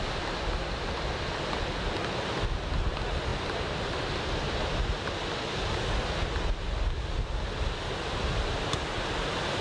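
Ocean surf from a typhoon swell washing onto a sandy beach in a steady roar, with wind gusting against the microphone several times.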